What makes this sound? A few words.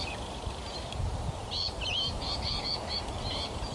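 bird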